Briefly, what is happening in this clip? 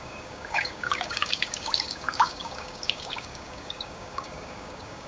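Small water splashes and drips, heard underwater, as a hand reaches into a paddling pool and lifts out a toy submarine.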